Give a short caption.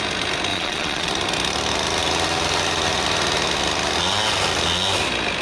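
Chainsaw cutting into the base of a cedar trunk being felled.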